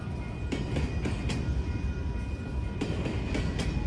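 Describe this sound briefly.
Covered hopper cars of a grain freight train rolling past close by: steel wheels clicking over rail joints in an irregular clickety-clack over a steady rumble, with a faint steady high tone running underneath.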